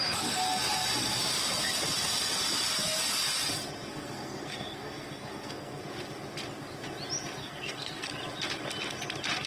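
A JŽ 441 electric locomotive, standing on the track, gives a loud steady hiss of air for about four seconds, which cuts off sharply. Then come irregular footsteps crunching on the track ballast.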